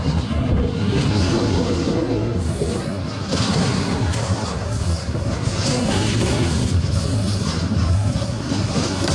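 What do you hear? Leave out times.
Double-stack intermodal well cars rolling past at close range: a loud, steady rumble of steel wheels on rail.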